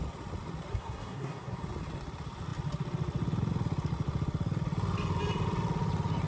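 Single-cylinder KTM RC motorcycle engine running at low revs as the bike rolls slowly, its exhaust beating in a fast even thump that grows louder about two and a half seconds in.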